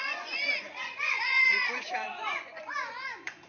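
Children's voices shouting and cheering over one another, high-pitched and overlapping, throughout a sparring bout.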